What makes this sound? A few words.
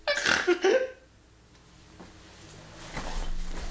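laughter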